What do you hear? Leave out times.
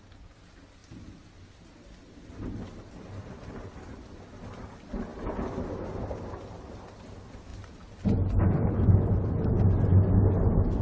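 Rain falling steadily, with low swells of thunder.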